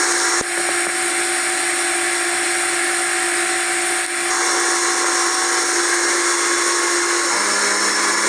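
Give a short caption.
Hoover Linx 18-volt cordless stick vacuum running with a steady motor whine.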